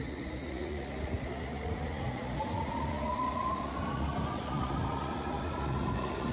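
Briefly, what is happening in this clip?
London Underground S Stock train pulling away from the platform: the electric traction motors whine in several tones that rise steadily in pitch as it accelerates, over a low rumble from the wheels.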